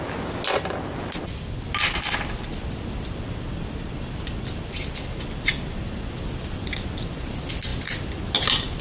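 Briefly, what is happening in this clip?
Sharp clicks and clinks of metal and plastic as old emblems are pried and peeled off plastic wheel centre caps with a flat screwdriver.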